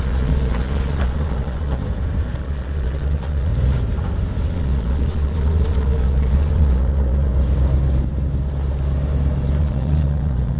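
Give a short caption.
Propane-fuelled V8 of a 1974 Dodge 110 pickup running as the truck drives along, a low steady rumble; the seller lists this engine as running rough.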